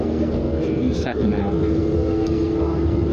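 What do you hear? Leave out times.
Cabin noise inside a moving 2007 New Flyer D40LFR diesel bus.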